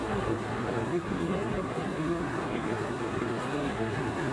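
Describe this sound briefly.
Steady cabin noise inside a Boeing 747-400 rolling along the taxiway after landing: the engines running at idle over the rumble of the wheels. Passengers talk in the background.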